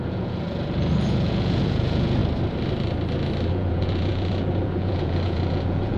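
Steady engine hum and road noise heard from inside a moving road vehicle.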